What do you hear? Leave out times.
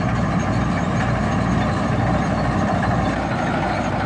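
Bizon Super Z056 combine harvester running steadily under load: engine and threshing machinery droning as the pickup header feeds swathed borage into the machine.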